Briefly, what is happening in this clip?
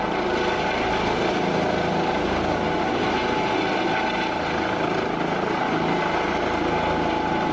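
Turbine engines and rotor of a medical trauma helicopter running steadily at high power as it lifts off and departs, with a constant high whine over the rotor noise.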